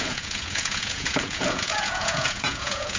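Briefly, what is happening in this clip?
Knife cutting fried tofu into small pieces, with three sharp knocks of the blade against the dish, over a steady crackling hiss.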